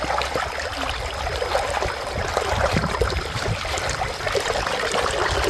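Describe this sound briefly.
Flowing stream water with many small, irregular splashes as a plucked goose carcass is sloshed and rinsed by hand in the current.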